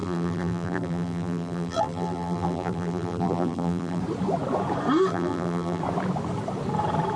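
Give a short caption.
Whale calls heard underwater.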